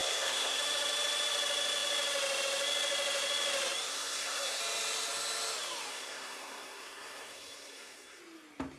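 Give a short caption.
Festool Domino XL DF 700 joiner with its 14 mm cutter switching on, running at speed and plunging into a hardwood handrail fitting to cut a mortise, with the attached Festool dust extractor running too.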